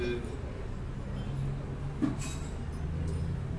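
Steady low hum and rumble of the room's background noise, with a man's drawn-out 'er' trailing off at the start.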